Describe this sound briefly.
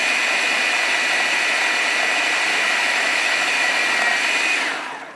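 Electric food chopper running at steady speed with a high motor whine while blending a thick mix of cooked lentils and chicken korma.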